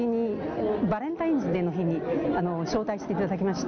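A woman speaking Japanese, with the chatter of a crowd in a large hall behind her voice.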